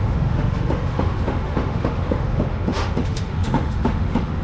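A steady low mechanical rumble with an even clatter of about five knocks a second, and a few sharper clicks about three seconds in.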